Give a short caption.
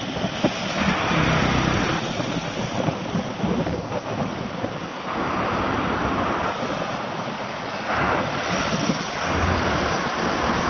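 Wind rushing over the microphone of a camera on a moving bicycle, mixed with tyre and road noise on asphalt.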